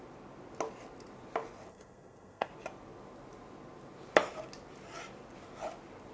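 A wooden spatula scraping and knocking against a pan as tomato sauce is emptied into a glass baking dish: a string of separate short knocks, the loudest about four seconds in.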